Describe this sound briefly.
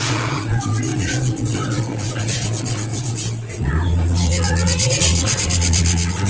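Scraping and rubbing as a small screwdriver works at the plastic cordless base connector of an electric kettle, prying up a contact that stuck to plastic melted by an overheated heater coil.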